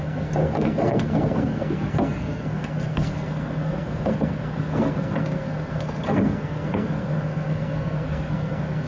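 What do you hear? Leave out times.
Scattered clunks, knocks and scrapes of metal parts as an Audi A4 B8's old engine mount is worked loose and lowered out by hand, over a steady low hum.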